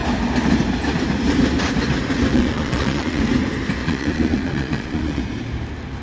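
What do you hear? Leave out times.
Stadler FLIRT electric commuter train (VR Sm5) passing on the tracks, its wheels rolling and clattering over the rails.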